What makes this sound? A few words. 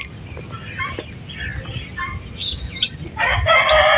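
rooster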